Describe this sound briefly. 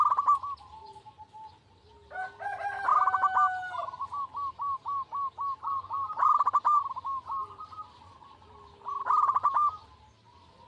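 Zebra dove (perkutut) singing.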